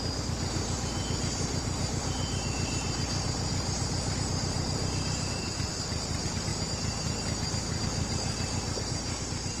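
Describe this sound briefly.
Nighttime rainforest insect chorus: a dense, steady high-pitched buzz.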